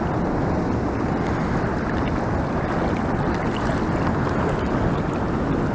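Steady low rushing noise of wind and moving water, with a few faint ticks.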